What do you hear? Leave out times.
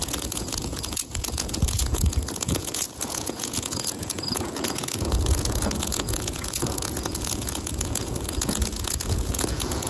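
Kindling fire of dry twigs and thin branches crackling as it burns, a dense stream of sharp snaps.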